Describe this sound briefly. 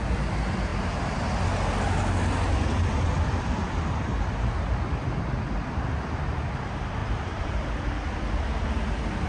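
City street traffic.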